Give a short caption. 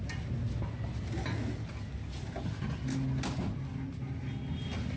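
Heavy metal press cages for a palm oil screw press being shifted and set down, with several knocks and clunks.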